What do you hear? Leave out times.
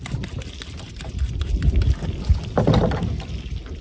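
A cucumber being peeled by hand with a small blade: quick, light scraping clicks.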